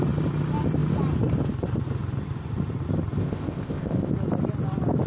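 Small motor vehicle's engine running steadily as it drives along a farm track, with a slight drop in level about halfway through.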